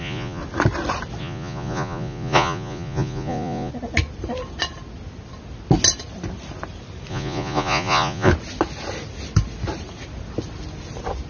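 A knife cutting raw lamb on a wooden cutting board: sparse, irregular sharp knocks of the blade meeting the board, with the loudest knock about five and a half seconds in.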